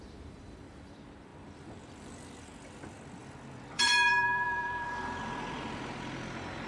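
Tram's warning bell rung once, a single bright ding that rings on and fades over a second or two, against the low hum of the standing light rail tram, which then starts to move off.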